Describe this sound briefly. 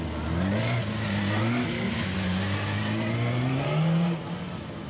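Motorcycle engine revving up and down over and over as it is ridden through tight turns around cones.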